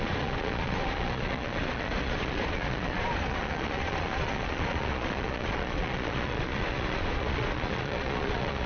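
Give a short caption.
Steady city street ambience: an even wash of traffic and crowd noise with faint voices in it.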